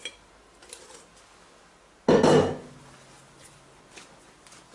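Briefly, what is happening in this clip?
Kitchen mixing bowls, a glass bowl and a stainless-steel stand-mixer bowl, clattering against a wooden counter.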